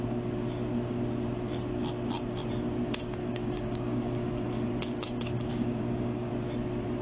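A small pink plastic doll comb handled with long fingernails: soft scratching with a few sharp plastic clicks, a cluster about three seconds in and another about five seconds in, over a faint steady hum.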